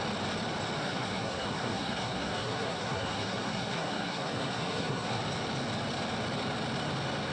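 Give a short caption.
Spudnik potato piler conveyor running.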